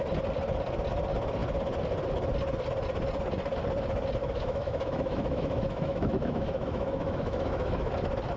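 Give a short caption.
River Mite, a 15-inch gauge 2-8-2 steam locomotive, running along the line as heard from the footplate: a steady running noise with a constant humming tone held throughout.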